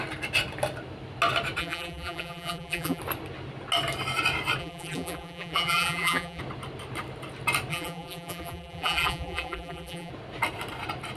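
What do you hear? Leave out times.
Metal spoon scraping and clinking against a plate while the last of a meal is scooped up: many short, irregular scrapes and clicks, some with a brief ring.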